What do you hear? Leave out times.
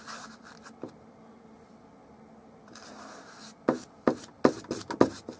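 Large flat bristle brush dabbing and scrubbing oil paint onto canvas.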